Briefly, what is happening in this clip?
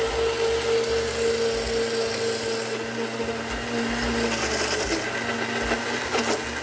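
Countertop blender motor running steadily, mixing a runny pie batter of eggs, oil, water, salt and flour.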